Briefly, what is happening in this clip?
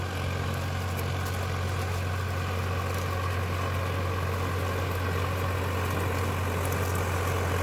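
Sonalika tractor's diesel engine running steadily under load as it drives a rotavator through dry soil.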